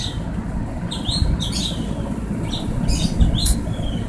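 Small birds chirping in short clusters of quick, high calls, over a steady low background rumble.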